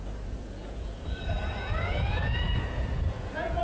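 Open-air ground ambience with a steady low hum, then a high, raised voice calling out across the ground with its pitch rising, about one and a half seconds in. A brief voice sound follows near the end.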